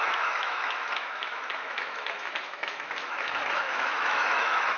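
Audience applauding: a dense, steady wash of hand-clapping with individual claps standing out.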